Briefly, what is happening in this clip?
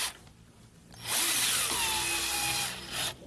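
Cordless drill/driver driving screws to fit hinges into wood: two short bursts.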